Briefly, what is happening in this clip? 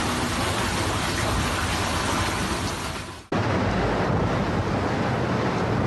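Steady rushing noise of heavy storm rain and wind.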